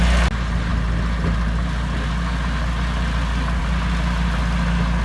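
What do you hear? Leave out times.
Small crawler bulldozer's diesel engine running steadily with a low hum as it works the blade through dirt and rock.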